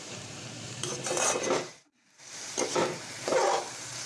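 A spatula stirring and scraping spring onion greens and chana dal around a steel kadhai, over a quiet sizzle of oil. Three louder scrapes come in the second half. The sound cuts out completely for a moment about halfway through.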